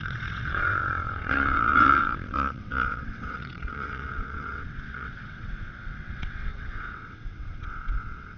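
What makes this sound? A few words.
dirt bike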